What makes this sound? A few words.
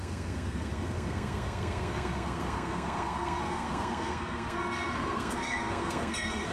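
freight train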